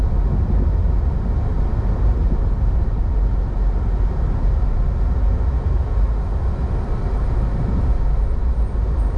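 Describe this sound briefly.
Steady low rumble of a car driving slowly along city streets: engine and tyre noise with no sharp events.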